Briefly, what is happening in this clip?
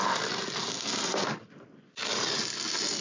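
A wide hand scraper scraping along the camper's fiberglass wall to lift old peel-and-stick tile and its residue. There are three strokes.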